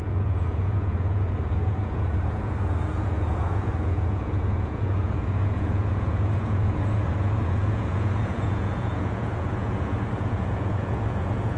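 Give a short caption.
Steady low diesel rumble of GE B23-7 locomotives hauling a freight train, with the noise of the cars rolling on the rails.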